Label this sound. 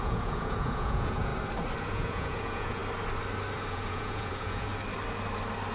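tractor engine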